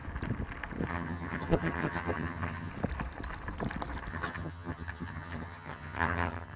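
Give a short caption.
Mountain bike rolling down a loose gravel dirt track: a continuous crunch of tyres on stones and rattle of the jolting bike, with wind buffeting the microphone.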